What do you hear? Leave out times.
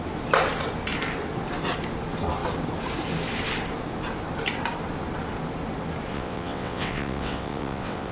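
Small plastic action-figure weapon accessories being handled and set down on a display turntable: scattered light clicks and taps, with a couple of brief rustles.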